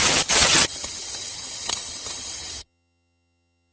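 Pneumatic hand tool on a compressed-air hose, run on the injection pump's tamper-proof screw: a loud rush of air hiss for about the first second with a brief dip, then a quieter steady hiss. The sound cuts off suddenly about three-quarters of the way through.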